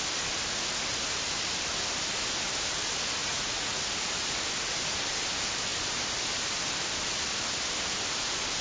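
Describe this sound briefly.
Steady white noise.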